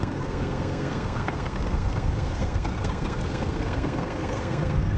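Small tiller-steered outboard motor running steadily as it pushes a boat across choppy water.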